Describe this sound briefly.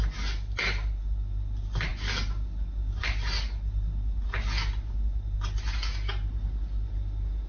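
Knife slicing sweet peppers on a cutting board.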